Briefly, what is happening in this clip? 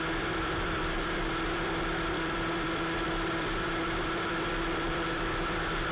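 Kid kart's small two-stroke engine heard onboard, running at a steady high pitch under racing throttle.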